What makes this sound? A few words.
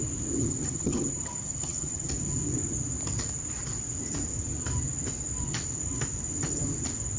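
insects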